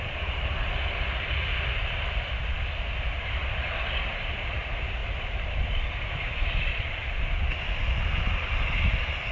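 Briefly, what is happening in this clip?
Airbus A380's four Rolls-Royce Trent 900 jet engines running as the airliner moves on the ground: a steady jet roar with a strong hiss high up. Wind buffets the microphone.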